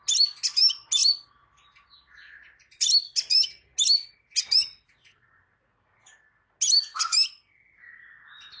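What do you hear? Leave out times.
Crimson sunbird calling.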